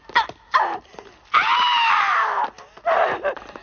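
A woman screaming and crying out as she struggles against being held back: several short cries, then one long scream about one and a half seconds in that falls slightly in pitch, and more cries near the end.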